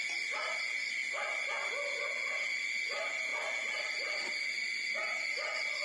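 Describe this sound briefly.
Newborn puppies whining and crying in short, repeated high cries while nursing. A steady high-pitched tone runs underneath.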